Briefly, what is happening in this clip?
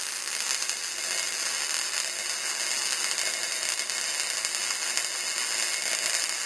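MIG welding arc running a root bead on a pipe coupon.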